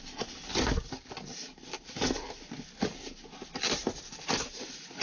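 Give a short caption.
Packing tape being peeled and ripped off a cardboard shipping box by hand, and the cardboard flaps handled: a string of irregular scratchy rips and scrapes.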